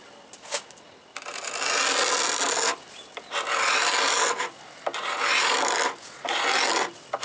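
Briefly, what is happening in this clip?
A flat wood chisel scraping cured polyurethane finish off the edge of a wooden tabletop in repeated, irregular strokes.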